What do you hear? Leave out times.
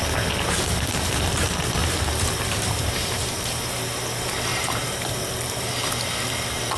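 Portable gas stove burner running under a pot of simmering salmon heads.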